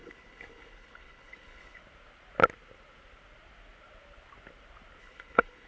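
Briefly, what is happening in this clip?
Underwater ambience heard by a submerged camera.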